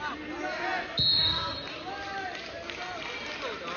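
A single sharp thud about a second in, from wrestlers' bodies hitting the gym's wrestling mat, over the chatter of spectators.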